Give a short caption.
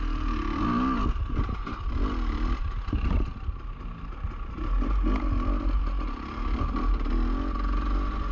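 Dirt bike engine ridden on rough single track, its pitch rising and falling as the throttle is worked, over a steady high whine.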